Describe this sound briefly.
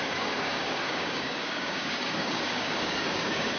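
Freight cars (tank cars, covered hoppers and boxcars) rolling past on the rails: a steady loud rush of wheels on track.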